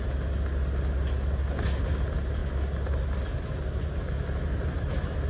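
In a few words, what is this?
bus engine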